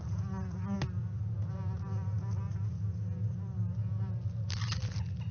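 A housefly buzzing in a steady drone whose pitch wavers up and down as it flies about. A sharp click comes about half a second in, and a short hissing burst near the end.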